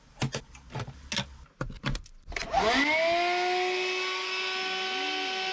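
A few clicks and knocks, then a Black & Decker Dustbuster Flexi Auto 12-volt car vacuum is switched on: its motor spins up with a quickly rising whine and settles into a steady run.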